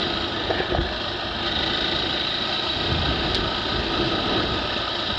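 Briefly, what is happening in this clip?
KTM 450 EXC's single-cylinder four-stroke engine running steadily at a low trail pace, with the rumble of the tyres over a wet, stony track.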